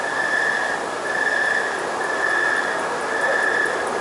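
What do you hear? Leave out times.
Night insects trilling in a back yard.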